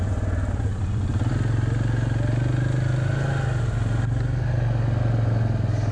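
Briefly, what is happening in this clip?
ATV engines running at low trail speed: a steady low engine note with small rises and falls of the throttle.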